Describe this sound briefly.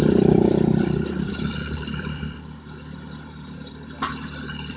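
Komatsu mini excavator's diesel engine running steadily as it digs.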